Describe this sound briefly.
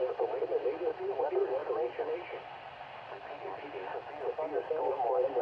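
A weather radio broadcast voice reading a weather bulletin through the small speaker of a Midland weather alert radio. It sounds narrow and thin, with a few short pauses between phrases.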